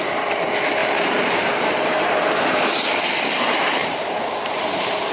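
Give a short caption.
Continuous rushing and scraping of skis sliding and edging over hard-packed snow.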